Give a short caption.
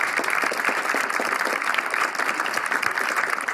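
Audience applauding.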